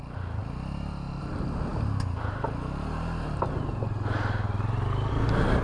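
Motorcycle engine running at low revs, its pitch rising and falling with the throttle over rough rock, growing louder toward the end, with a few sharp clicks of stones.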